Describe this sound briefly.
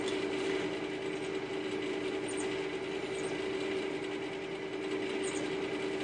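A steady machine hum holding two low, even tones, with brief faint high chirps now and then.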